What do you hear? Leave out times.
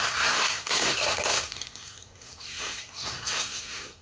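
Crisp outer leaves of a raw white cabbage being pulled off and the head handled.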